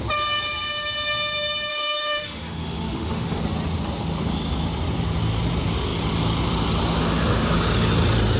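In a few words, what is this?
toy train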